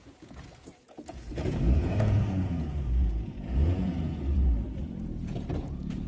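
A boat's engine running, coming up loudly about a second in, its pitch rising and falling.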